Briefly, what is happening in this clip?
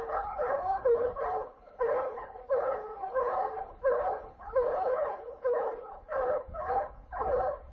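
A pack of hunting hounds baying and barking without a break, many voices overlapping, at a mountain lion they have treed: the steady bay that tells the houndsmen the lion is up a tree.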